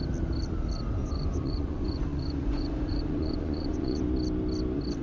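Honda CBR600RR's inline-four engine running at a steady cruise, with wind rush on the helmet microphone. A quick, even series of short high chirps, about three a second, runs over it and stops near the end.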